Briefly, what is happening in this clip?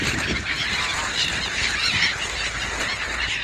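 Flock of Canada geese honking, many calls overlapping throughout.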